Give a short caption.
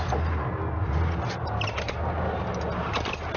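Steel tie-down chain clinking and rattling as a chain binder is hooked onto it.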